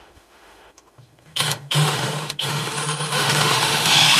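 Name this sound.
drill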